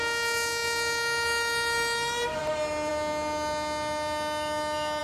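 Diesel locomotive air horn sounding one long blast that changes to a different chord about halfway through, then cuts off just before the end. It is the horn signal for the train's departure.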